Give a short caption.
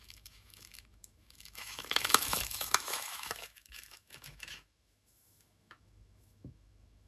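Soap bar wrappers being torn open and crinkled by hand in several spells of crackling.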